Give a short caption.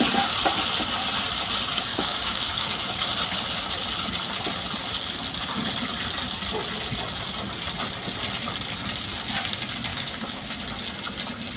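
Sugar-and-flour batter (chinir pitha) frying in hot oil in a steel wok.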